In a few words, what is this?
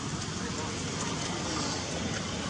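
outdoor ambience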